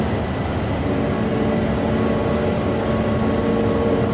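Steady drone of a vessel's engine over rushing sea water, with a few held low tones running through it.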